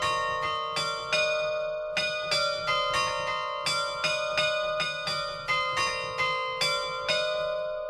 Rue Antoine Morelle, Bouchain, France - Bouchain - Carillon de l'église
Bouchain (Nord)
Carillon de l'église St-Quentin
Ritournelles automatisées + 10h.
France métropolitaine, France, 24 June 2020